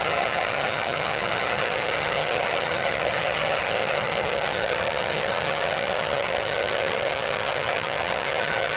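Several O scale model trains running around a layout: a steady rumble and whir of wheels on track and locomotive motors.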